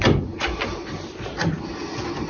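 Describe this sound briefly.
Irregular clicks, knocks and rubbing as rubber weatherstripping is pushed and worked into a car's metal roof rail by hand.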